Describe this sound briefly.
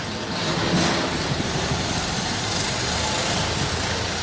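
Fingers rustling and parting hair while picking through it for lice, over a steady background rumble and hiss.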